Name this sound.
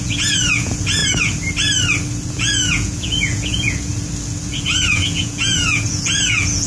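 hawk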